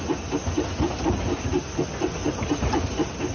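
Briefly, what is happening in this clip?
Mason Bogie 0-6-4T steam tank locomotive running under steam.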